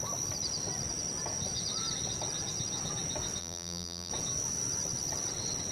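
Outdoor nature ambience of birds and insects: a steady high-pitched drone, with rapid repeated trills coming and going and a few short chirps, over a low rumble.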